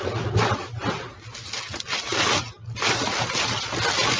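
Tissue paper crinkling and rustling as a wrapped item is lifted out of a box and unwrapped, louder over the last couple of seconds after a brief lull.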